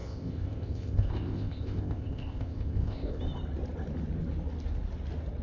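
Outdoor harbourside ambience: a steady low rumble with a few faint, short high chirps in the middle.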